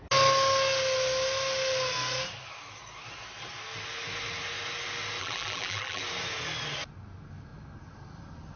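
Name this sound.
drill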